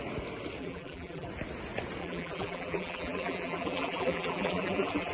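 Surf washing up onto a cobble and rock shore: a steady rushing noise that swells a little about three and a half seconds in.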